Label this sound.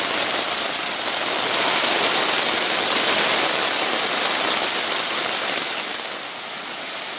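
rain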